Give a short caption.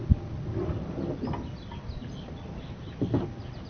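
Irregular knocks and bumps of a plastic paddle boat and gear being handled against a wooden dock.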